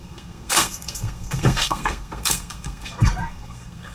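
A pet making several short, sharp sounds in quick succession, the loudest about a second in, while being kept from a toy it wants: it is worked up over the toy held out of its reach.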